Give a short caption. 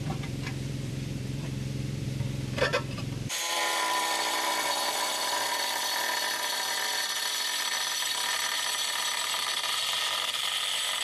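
Angle grinder with a cutting disc slicing a curved groove into a ceramic floor tile.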